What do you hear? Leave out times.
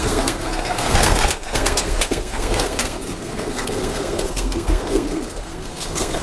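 Louis Cooremans-strain racing pigeons cooing over one another in a small loft, with a few sharp knocks.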